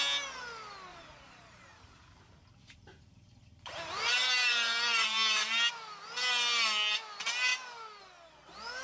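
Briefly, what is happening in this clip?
Ossel MS1900 450-watt electric hand planer switched on and off several times, its motor whine rising as it spins up and falling as it winds down.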